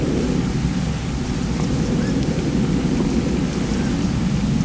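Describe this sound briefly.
Wind buffeting the camera microphone.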